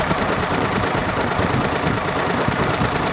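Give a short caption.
Briggs & Stratton Vanguard 16 hp V-twin engine running steadily at idle on its first start.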